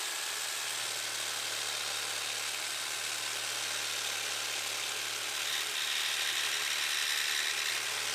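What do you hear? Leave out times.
Electric jigsaw running and cutting a curve into a wooden board.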